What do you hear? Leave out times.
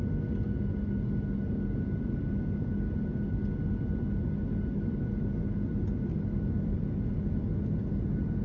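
Boeing 737 MAX 8's CFM LEAP-1B turbofan engines at low taxi power, heard inside the cabin over the wing: a steady hum and rumble as the jet taxis onto the runway.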